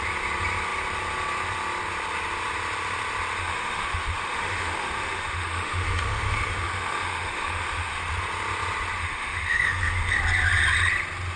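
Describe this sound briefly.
Go-kart engine running hard under race load, its pitch rising and falling as the kart brakes and accelerates through corners, over a steady low rumble.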